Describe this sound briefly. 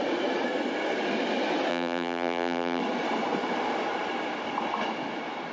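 A rake of Italian Intercity passenger coaches rolling past close by: a steady rush and rumble of wheels on rail.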